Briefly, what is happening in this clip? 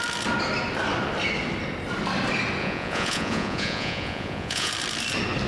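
Badminton rally: rackets striking the shuttlecock in quick exchanges, with shoes squeaking on the court mat and voices in the hall.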